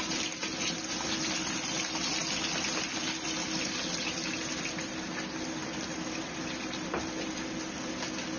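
Chicken wings sizzling in hot oil in a nonstick frying pan, a steady crackling hiss, with a spatula turning them and one sharp tap about six and a half seconds in. A steady low hum runs underneath.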